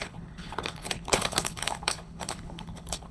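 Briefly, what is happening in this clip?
Small diamond-painting drills poured from a plastic tray into a small plastic bag: a faint, irregular patter of tiny clicks mixed with the bag crinkling.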